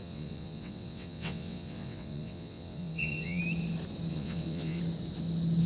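Steady chorus of crickets and other insects, with a few short bird chirps about halfway through. A low hum comes and goes underneath in the second half.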